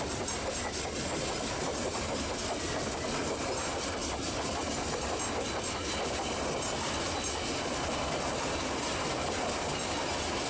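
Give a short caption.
Long string of open coal hopper wagons rolling past on a curve, wheels clicking over the rail joints.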